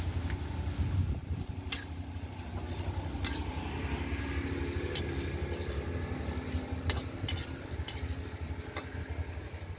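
Noodles being stir-fried in a wok: a metal spatula clanks and scrapes against the wok at irregular intervals over the frying, with a steady low rumble underneath.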